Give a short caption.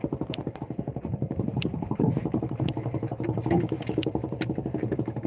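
Fishing boat's engine running steadily with a fast, even pulsing beat, a few sharp clicks and knocks over it.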